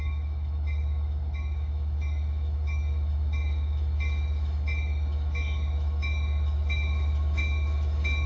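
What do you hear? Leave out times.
LIRR DE30AC diesel-electric locomotive pulling bi-level coaches past at close range, its diesel engine running with a steady low drone.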